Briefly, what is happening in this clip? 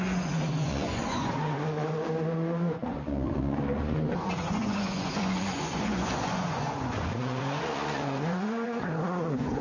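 Škoda Fabia Rally2 rally cars' turbocharged four-cylinder engines at full race pace, revving up and dropping back again and again through gear changes and corners, with several car passes following one after another.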